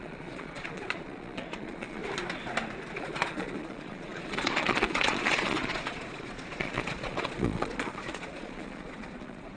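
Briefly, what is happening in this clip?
Domestic pigeons cooing.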